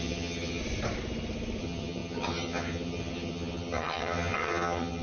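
MIG welding torch arc striking on a steel beam: a burst of crackling sizzle lasting about a second, starting about three and a half seconds in, over a steady machine hum.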